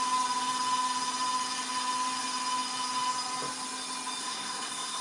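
Electric stand mixer running at high speed, its flat beater whipping thick chocolate buttercream in a stainless steel bowl; a steady motor whine.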